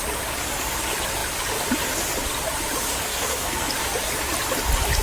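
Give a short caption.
Shallow stream running over rocks, a steady rush of water.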